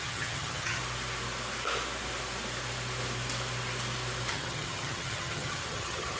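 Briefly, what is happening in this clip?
Steady low machine hum with scattered clicks and scrapes of a large knife cutting around the head of a giant bluefin tuna.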